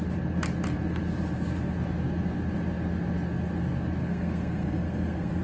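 Steady low hum and hiss of room noise, with two or three faint light clicks in the first second as a dotting stylus dips into a plastic paint palette.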